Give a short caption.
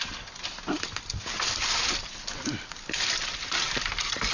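Dry branches and twigs rustling and crackling as firewood is pulled from a brush pile and dragged over the ground, with many irregular sharp snaps.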